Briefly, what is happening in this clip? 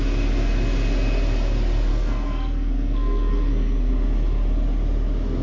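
Heavy diesel engines running steadily.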